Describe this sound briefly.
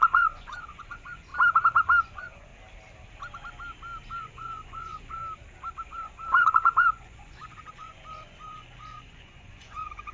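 Zebra dove (local perkutut) cooing.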